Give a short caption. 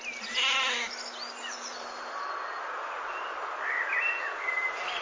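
Sheep bleating several times in quavering calls over background bird chirps.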